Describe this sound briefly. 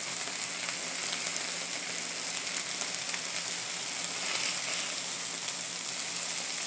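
Bread slathered with mayo and slices of smoked turkey sizzling on a hot griddle set to 325, a steady frying hiss with small crackles.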